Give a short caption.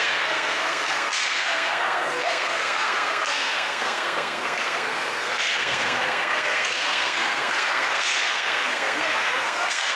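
Ice hockey play on a rink: skate blades scraping and carving the ice and sticks clacking on the puck.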